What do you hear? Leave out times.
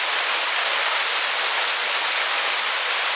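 Steady rush of water from a forest waterfall, falling and splashing without a break.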